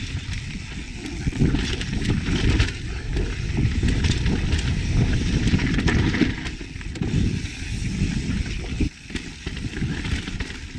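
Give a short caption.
Yeti SB150 mountain bike descending rocky dirt singletrack. There is a constant low rumble of wind buffeting the microphone, with tyres crunching over dirt and rock and frequent irregular knocks and rattles from the bike as it hits rocks.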